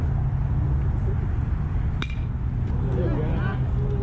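A metal baseball bat hits a pitched ball with one sharp ping about two seconds in, ringing briefly. Spectators' voices call out just after, over a steady low rumble.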